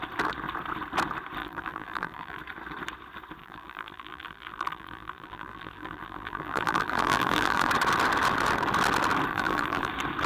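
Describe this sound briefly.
Mountain bike riding over a gravel and dirt track.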